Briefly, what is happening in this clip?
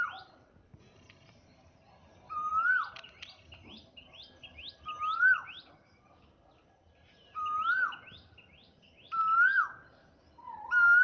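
Asian koel calling.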